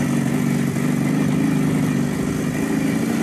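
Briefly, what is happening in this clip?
A motor engine running steadily.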